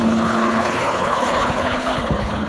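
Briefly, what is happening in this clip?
Sports car engines passing at speed on a race circuit.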